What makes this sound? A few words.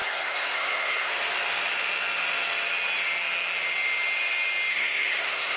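angle grinder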